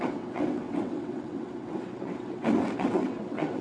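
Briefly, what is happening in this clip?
Running sound heard inside a JR Kyushu 103 series (1500 subseries) electric motor car, MoHa 103-1508 with MT55 traction motors: a steady drone of motors and wheels on rail, broken by irregular clicks and clacks as the wheels pass over rail joints and points.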